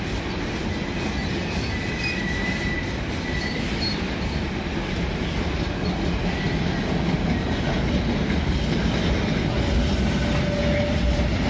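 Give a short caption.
Train running along the track: a steady loud rumble of wheels on rails.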